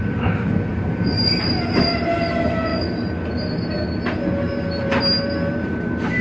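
Ichibata Electric Railway train running slowly, heard from inside the car, its steel wheels squealing in several high tones that come and go from about a second in. A few sharp clicks from the wheels and rails come through the rumble.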